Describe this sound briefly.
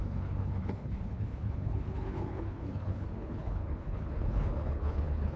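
Bedford truck's engine running steadily, a low rumble heard from inside the cab.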